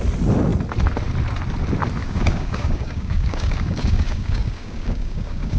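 Mountain bike descending a dry, rocky singletrack at speed: tyres rolling over dirt and stones, with frequent short knocks and rattles from the bike, over a heavy low rumble of wind on the camera's microphone.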